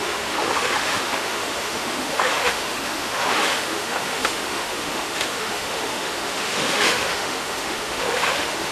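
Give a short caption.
Running stream water under everything.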